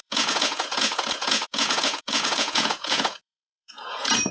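Typewriter keystrokes: rapid clacking for about three seconds, then a pause and a short bell ding a little before the end.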